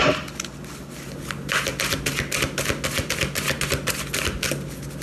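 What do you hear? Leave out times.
Deck of oracle cards shuffled by hand over a wooden table: a few sharp single clicks.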